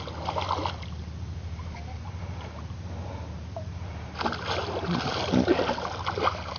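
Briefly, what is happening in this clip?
Hooked redfish (red drum) thrashing at the water's surface, splashing in two bouts.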